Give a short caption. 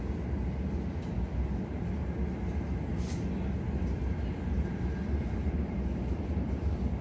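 Cabin running noise of a 500 Series Shinkansen car in motion: a steady low rumble of the train on the track.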